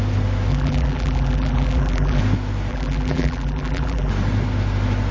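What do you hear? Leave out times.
Boart Longyear DB520 drill rig running steadily with a deep engine drone.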